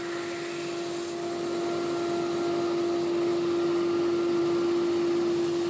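Kimla CNC router's spindle running with a steady tone while it chamfers the bottom edge of a sheet-metal part, over the steady rush of the dust extractor and the vacuum-table pump.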